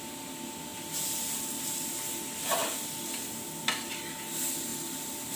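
Metal spoon stirring and scraping beef and spice paste in a stainless steel frying pan, with a frying sizzle coming up about a second in. A sharp clink of spoon on pan a little past the middle.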